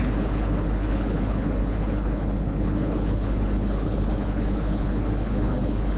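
Steady low hum with hiss, the background noise of an old lecture recording, with one short click right at the start.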